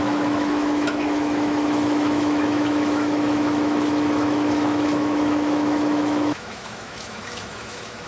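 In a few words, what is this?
electric motor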